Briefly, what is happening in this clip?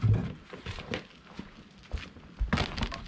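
Footsteps on concrete and a cardboard box being handled, its flaps pulled open: scattered light knocks and rustles.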